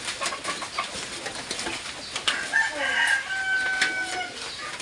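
A rooster crowing once, a long held call about halfway through, over small clicks and scrapes of a knife peeling a green mango.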